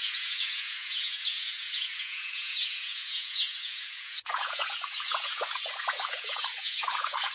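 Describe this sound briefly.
A dense outdoor chorus of small animals chirping: many quick repeated chirps over a steady hiss.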